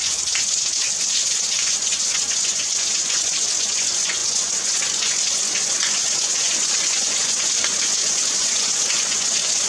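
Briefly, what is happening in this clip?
Steady rain falling: an even, high hiss of many drops, with no change in strength.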